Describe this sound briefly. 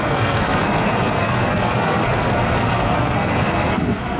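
International DT466 7.2 L straight-six turbo diesel of a 2005 International 4300 truck running steadily.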